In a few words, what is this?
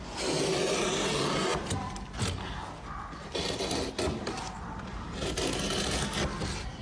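carving chisel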